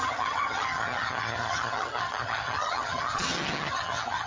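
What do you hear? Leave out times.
Continuous laughter, many quick giggles layered together.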